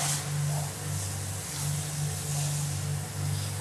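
A steady low hum in a quiet room, with faint soft rustling near the start and a single sharp click just before the end.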